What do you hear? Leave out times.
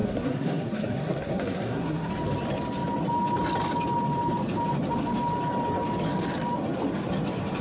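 Miniature railway train running along the track, heard from on board: a steady rumble of the wheels with sharp clicks now and then over rail joints and points.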